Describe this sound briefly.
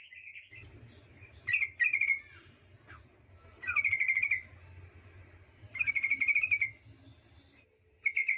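Yellow-vented bulbul singing.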